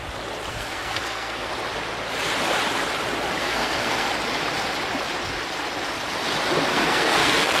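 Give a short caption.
Ocean surf.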